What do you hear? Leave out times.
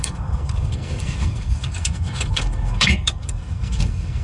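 Metal hand tools clinking and tapping against steel fittings, an irregular run of sharp clicks and clanks with a few louder knocks.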